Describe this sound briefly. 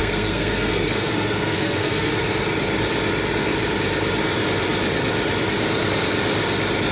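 A machine running steadily, an unchanging mechanical drone.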